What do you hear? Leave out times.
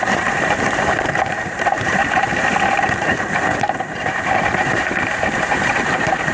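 Dog sled runners sliding over a packed snow trail while the team pulls, a steady scraping hiss with occasional sharp clicks.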